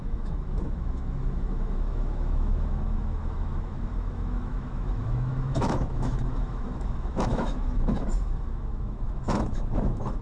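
Steady motor vehicle engine and road noise, broken by three short, sharp noises about five, seven and nine seconds in.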